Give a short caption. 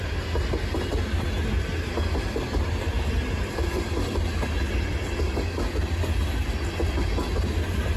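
Coal hopper cars of a long freight train rolling past, steel wheels clacking over the rail joints in a steady, even rhythm over a low rumble.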